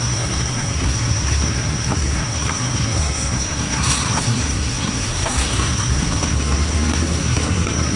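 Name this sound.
fish splash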